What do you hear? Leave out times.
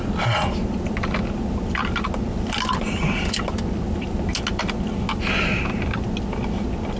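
A man sucking and smacking on an extremely sour hard candy, with short gasps and strained breaths at irregular intervals as he reacts to the sourness. A steady low hum of the car cabin runs underneath.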